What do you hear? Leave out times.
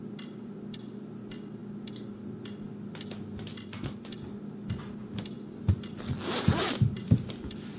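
A clock ticking steadily over a low room hum.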